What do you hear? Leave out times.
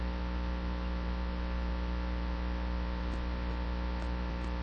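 Steady, faint electrical mains hum.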